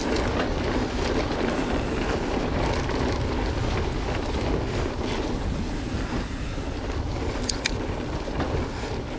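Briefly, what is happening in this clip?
Wind buffeting the microphone of a camera mounted on a mountain bike rider, over a low rumble of knobbly tyres on a dirt trail. A few sharp knocks come from the bike over the bumps.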